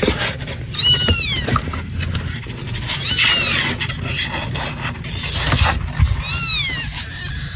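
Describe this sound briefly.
Young kittens mewing.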